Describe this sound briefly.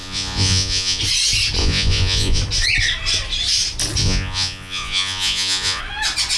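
Animal calls: scattered high chirping.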